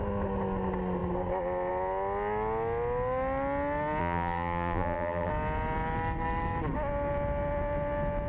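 Straight-piped 2012 Yamaha R6's inline-four engine accelerating through the gears, its pitch climbing and then dropping briefly three times, about one and a half, four and a half and six and a half seconds in, as the quick shifter snaps through each upshift without the throttle closing.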